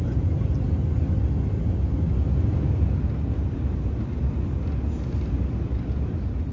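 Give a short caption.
Steady low rumble of cabin noise inside an Airbus ACJ319neo jet on its approach: engine and airflow noise heard from the passenger cabin.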